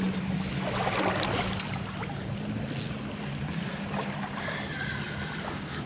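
Shallow stream water rushing and sloshing around a wading angler, louder for a moment about a second in, over a steady low hum.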